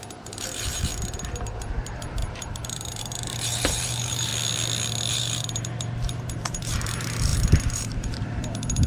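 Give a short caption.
Ultralight fishing reel's drag clicking in rapid runs of ticks as a hooked carp pulls line off, over a low steady hum.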